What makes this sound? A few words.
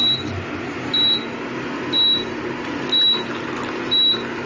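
induction cooktop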